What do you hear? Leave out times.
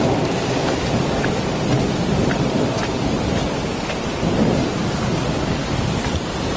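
Heavy rain pouring and spattering on the road and cars, with thunder rumbling through it. The rain is a steady, loud wash with scattered sharp drop hits.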